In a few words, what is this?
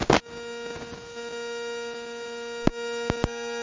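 electrical hum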